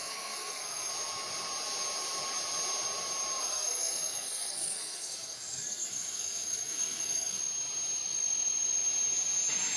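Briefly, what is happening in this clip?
Small turbine engines of radio-controlled F-15 and F-22 model jets running at low power on the ground, a steady high whine with pitches that drift up and down as the throttle moves.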